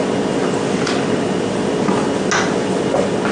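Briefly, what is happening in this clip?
A Vitamix blender's plastic container and lid being handled on the counter: scattered light clicks and taps.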